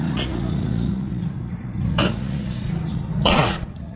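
A woman's sudden cough-like burst, a sputter of laughter or choking, about three and a half seconds in, over a low hum in the first half.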